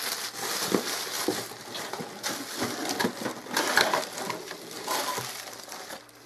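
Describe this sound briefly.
Clear plastic packing wrap crinkling and crackling as a hand rummages through it inside a cardboard box, with the box's flaps rustling.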